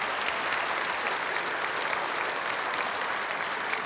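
Studio audience applauding steadily, dense clapping with some laughter mixed in.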